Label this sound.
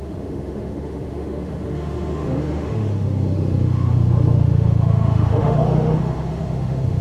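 vehicle engine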